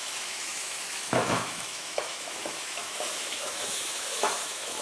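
Curry paste sizzling steadily in a hot frying pan as a little water is poured in, then a wooden spatula stirring it, with a loud knock against the pan about a second in and lighter scrapes and taps after.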